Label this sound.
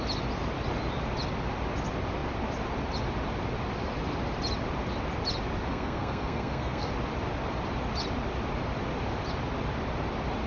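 tit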